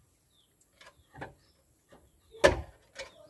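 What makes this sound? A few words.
metal strikes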